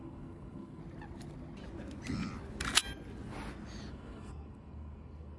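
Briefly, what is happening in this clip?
Mechanical clicks from a Zeiss Ikon Ikonta M folding medium-format camera being handled.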